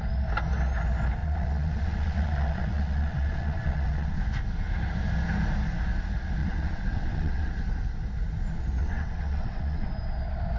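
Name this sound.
truck engine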